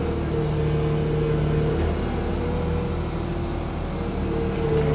berlin: manitiusstraße - the city, the country & me: demolition of a supermarket
grab excavator demolishes the roof of a supermarket
the city, the country & me: january 23, 2012
Berlin, Germany, 23 January 2012